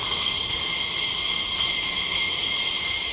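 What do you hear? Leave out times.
F-16 fighter jet engines idling while the jets taxi: a steady high-pitched whine over a constant rushing noise.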